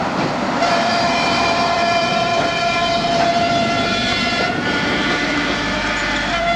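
Diesel railcar running past close by on a roadside track, its rumble carrying a steady pitched sound held from about half a second in until just before the end.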